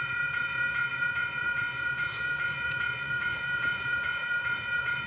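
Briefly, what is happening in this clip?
Railroad crossing warning bells ringing steadily in a quick even rhythm, the signal that a train is approaching, heard from inside a car over a low steady hum.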